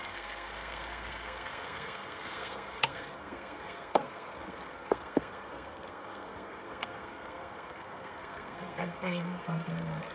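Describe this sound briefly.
Tomato and sardine sauce simmering in a nonstick pan, a steady bubbling hiss, with a few sharp taps and clicks of a wooden spatula against the pan.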